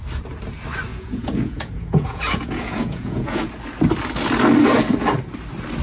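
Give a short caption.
Scattered clicks, knocks and rustles of someone moving about a boat's wood-panelled cabin with a handheld camera.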